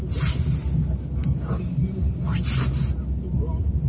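Car windshield wipers, a little frozen, swishing across wet glass twice, about two seconds apart, over a steady low rumble from the moving car.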